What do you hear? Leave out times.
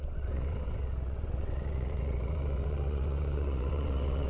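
Harley-Davidson V-twin engine running while the motorcycle is ridden.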